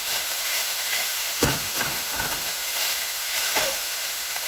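Steady sizzle of chicken and vegetables frying in a pan as boiled rice is spooned on top, with a spoon knocking twice against a steel strainer.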